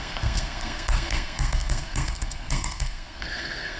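Typing on a computer keyboard: a quick, irregular run of key clicks while a form is filled in, stopping a little before the end.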